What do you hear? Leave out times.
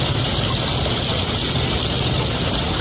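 Water from a garden pool's stone-wall water feature spilling steadily into the pool, with a steady low hum underneath.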